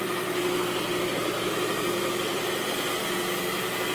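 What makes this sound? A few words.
carpet scrubber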